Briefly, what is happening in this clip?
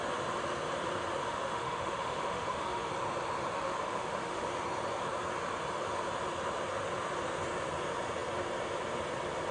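Electric nail drill (e-file) running steadily at around 5,000 rpm, its bit grinding over the nail plate and working the cuticle away from the nail.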